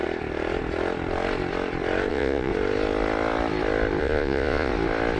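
Kawasaki KLX110 pit bike's small single-cylinder four-stroke engine revving hard as the bike accelerates, its pitch climbing steadily with brief small dips along the way.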